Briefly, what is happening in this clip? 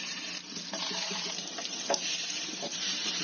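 Hot oil sizzling in a non-stick frying pan as pieces of vegetable-stuffed chapati dough are laid in to shallow-fry, with a few soft taps as they go down.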